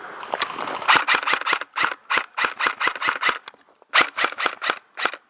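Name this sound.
airsoft gun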